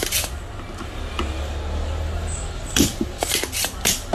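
Scattered sharp clicks and knocks of desoldering tools on a circuit board: one just after the start, then a cluster of several about three to four seconds in, the first of them the loudest. They come from working a relay loose from an amplifier board with a soldering iron and a spring-loaded solder sucker.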